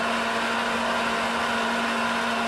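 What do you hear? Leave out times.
Countertop blender held on pulse, its motor running at a steady high speed as it blends a liquid shake of raw eggs, banana and half-and-half.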